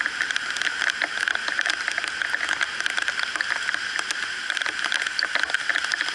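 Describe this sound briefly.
Heavy rain on wet pavement: a steady hiss with many drops tapping close to the microphone.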